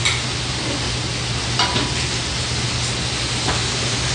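Beef sizzling steadily in a frying pan over a low hum, with a few light clinks of utensils against dishes.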